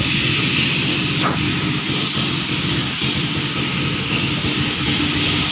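A small pump motor running steadily, with the hiss of water spraying as a pig pen is washed down.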